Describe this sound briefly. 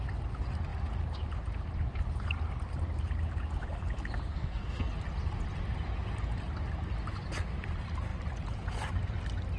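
Shallow creek water running and splashing over a steady low rumble, with a few sharp knocks as a tripod is dragged along the creek bed to pull out a piece of pottery.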